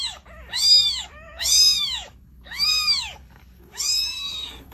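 A week-old newborn kitten crying five times, about a second apart. Each cry is a loud, high mew that rises and then falls in pitch. Strong crying like this is a sign of vigour, which the carer finds reassuring.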